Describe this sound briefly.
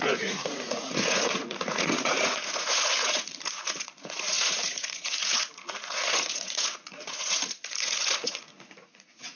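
Foil wrappers of Bowman Draft baseball card packs crinkling in repeated bursts as the packs are handled and torn open.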